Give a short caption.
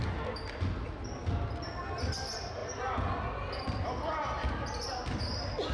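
Basketball game in play on a hardwood gym court: a ball dribbling and players' and spectators' voices calling out, echoing in the large gym.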